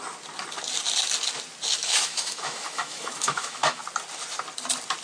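Tissue paper and masking tape crinkling and tearing as they are peeled off a painted plastic scale model, with irregular small crackles and one sharp click about four seconds in.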